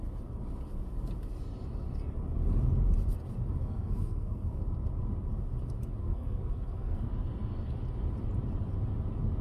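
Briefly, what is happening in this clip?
Steady low rumble of car road noise, engine and tyres.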